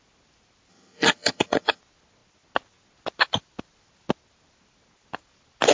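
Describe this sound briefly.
Short sharp clicks, some single and some in quick runs of four or five, separated by dead silence from a video call's noise suppression.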